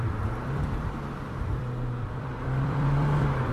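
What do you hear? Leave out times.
Alfa Romeo MiTo Quadrifoglio Verde's 1.4 MultiAir turbo four-cylinder engine and exhaust under acceleration, its note rising and dropping with the gear changes.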